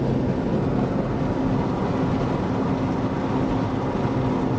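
Steady road and wind noise inside a car moving at highway speed, with air rushing in through a window that has just been rolled down.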